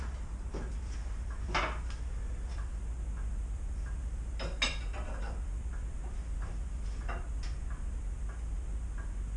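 Metal clinks and taps as a cast-iron hand printing press is worked on at its top. The clearest come about one and a half seconds in and a pair around four and a half seconds in, over a steady low hum. Faint regular ticking, about two a second, comes in near the end.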